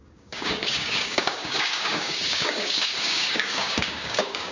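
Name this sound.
glass shattering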